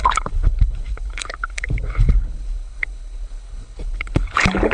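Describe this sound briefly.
Water sloshing and gurgling around a camera held in the water, with a low muffled rumble and many scattered knocks and clicks.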